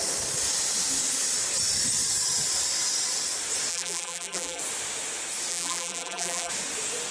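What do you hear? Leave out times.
Electric RC drift cars sliding on smooth concrete: a steady hiss of hard tyres scrubbing across the floor, with the high whine of brushless motors rising and falling as the throttle is worked.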